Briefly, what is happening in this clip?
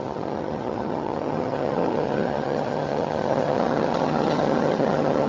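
Two-car Tatra T3 tram set rolling past close by on street track, its wheel and running noise growing louder as it nears, with a faint steady whine in it.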